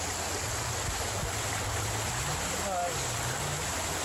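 Small spring-fed creek flowing over a shallow bed: a steady, even rush of water.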